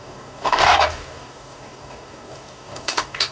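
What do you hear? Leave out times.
Small paint bottles handled on a workbench.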